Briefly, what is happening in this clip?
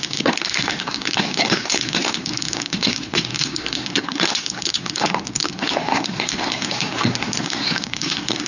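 Wood campfire crackling and popping, a dense run of irregular sharp snaps.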